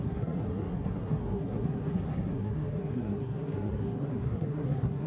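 Steady road noise inside a car driving at highway speed: tyre and engine rumble with a steady hum running through it.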